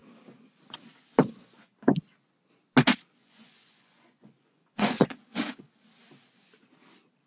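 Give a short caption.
Broom sweeping a floor: irregular sharp knocks and bumps, with soft bristle swishes between them.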